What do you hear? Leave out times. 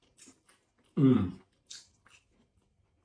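Close-up mouth sounds of two people eating biryani with goat rib meat by hand: chewing, lip-smacking and small wet clicks.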